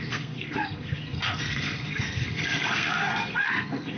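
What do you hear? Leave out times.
Chickens clucking in the background, with scattered clicks and scrapes of a spatula against a wok.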